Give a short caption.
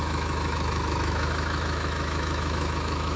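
Diesel tractor engines running as a Sonalika tractor pulls on a tow rope to free a Swaraj 855 stuck in deep paddy-field mud. The engines run steadily.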